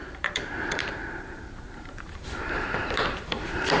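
A handful of scattered small clicks and knocks from a T-handle driver working the screw on a motorcycle handlebar switch housing. The screw is being backed off a little because it was tightened too far and the throttle grip was sticking.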